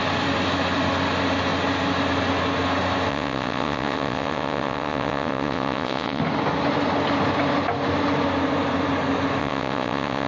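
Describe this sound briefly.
Komatsu PC200 hydraulic excavator's diesel engine running steadily at working speed close by, with a steady hum.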